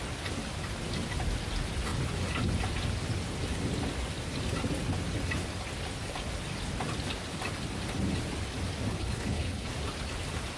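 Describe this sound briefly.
Steady rain during a thunderstorm.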